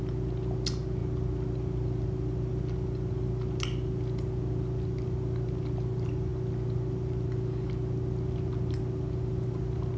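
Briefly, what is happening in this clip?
A person quietly chewing chocolate, with a few faint scattered mouth clicks, over a steady low hum.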